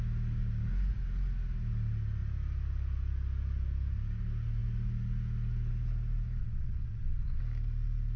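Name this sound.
car engine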